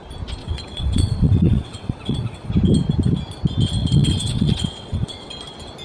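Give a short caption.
Wind chimes tinkling in a breeze, with irregular low gusts of wind buffeting the microphone.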